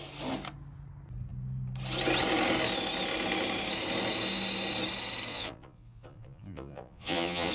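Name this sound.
cordless drill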